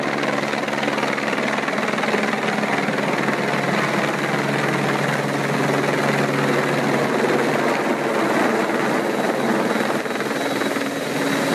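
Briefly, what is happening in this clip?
Rescue helicopter hovering low and setting down on a snowy slope: a steady turbine whine over the beat of the main rotor, with heavy rushing rotor-wash noise throughout.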